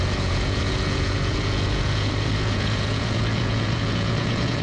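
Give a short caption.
Quarter midget's single-cylinder Briggs & Stratton Animal four-stroke engine running hard at racing speed, heard from the driver's seat with other cars' engines alongside.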